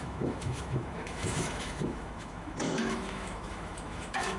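Hand-work on car suspension parts as a new aluminium lower control arm is seated: scattered light knocks and clicks, with a sharper clunk that rings briefly about three seconds in and another pair of knocks near the end.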